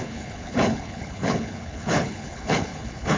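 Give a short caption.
Great Western steam locomotive pulling away under load with a passenger train.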